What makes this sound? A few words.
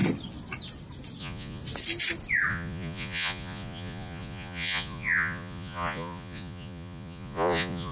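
vegetable cutting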